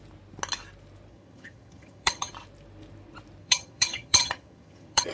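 A fork clinking and scraping against a ceramic bowl as chopped spring onions are stirred in oil. There are irregular sharp clinks, with a quick cluster of three about three and a half seconds in.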